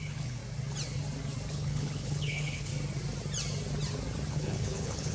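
Several short, high-pitched animal calls, each falling in pitch, spaced about a second apart, over a low steady hum.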